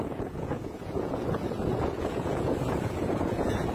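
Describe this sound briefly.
Wind buffeting the microphone over waves breaking on a sandy shore, the wind gusting unevenly throughout.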